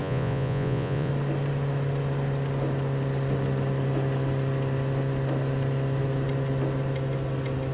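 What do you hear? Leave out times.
Motor scooter's engine running at a steady speed while riding, a constant hum over a rush of wind and road noise.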